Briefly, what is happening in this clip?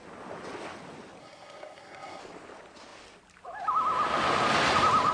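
City street noise.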